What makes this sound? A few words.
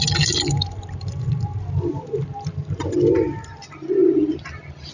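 tap water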